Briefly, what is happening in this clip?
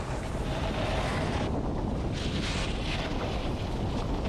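Wind buffeting a selfie-stick action camera's microphone while riding downhill.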